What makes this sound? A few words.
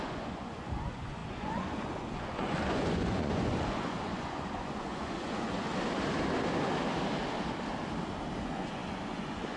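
ocean waves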